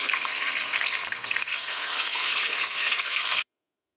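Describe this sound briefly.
Strips of cured meat frying in hot oil in a nonstick pan: a steady, dense crackling sizzle.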